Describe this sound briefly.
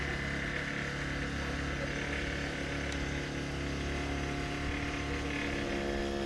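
A motor running steadily.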